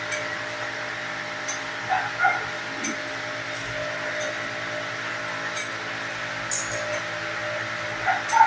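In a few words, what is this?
dog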